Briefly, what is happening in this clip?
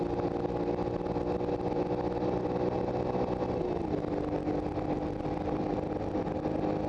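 Honda ATC all-terrain vehicle engine running at a steady speed while riding across the ice.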